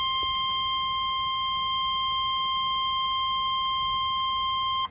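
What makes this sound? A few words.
seatbelt buzzer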